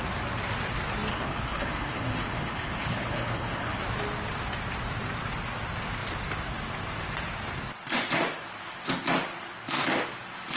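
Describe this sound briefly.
A steady soft hiss, like light rain.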